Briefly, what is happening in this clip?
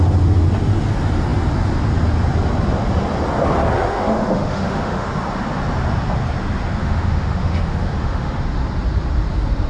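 Wind rumbling on the microphone over steady outdoor traffic noise.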